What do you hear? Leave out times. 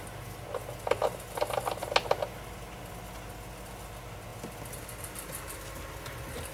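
Rustling and scratching in the wood-shaving bedding of a Shaw's jird enclosure, coming in several short clusters of clicks, over a steady low hum.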